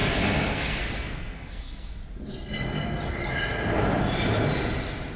Berlin Bürknerstr., backyard window - backyard ambience /w deconstruction
backyard ambience, sound of debris falling down, construction works
(raspberry pi zero, IQAudio zero, Primo EM172 AB)